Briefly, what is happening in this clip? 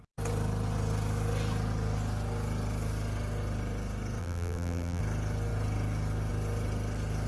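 A boat's outboard motor running steadily, heard from on board as a loud, even, low drone.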